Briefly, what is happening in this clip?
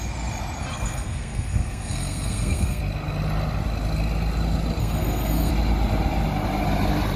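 Mack LE McNeilus rear-loader garbage truck's diesel engine running as it pulls up and stops.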